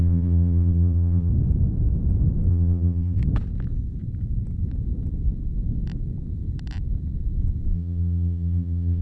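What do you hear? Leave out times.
A steady, loud low rumble with no clear pitch.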